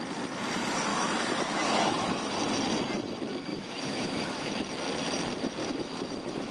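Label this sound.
wind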